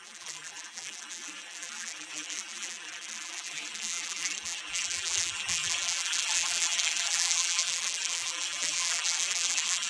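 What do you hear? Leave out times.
Model train running on the layout's track: a steady hissing rush of wheels on rail and motor.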